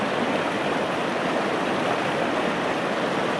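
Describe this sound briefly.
Shallow river running steadily over a gravel riffle, a constant rushing of water with no change.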